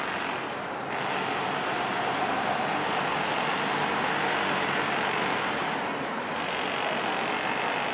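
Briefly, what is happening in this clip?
Steady, loud outdoor background din without distinct events.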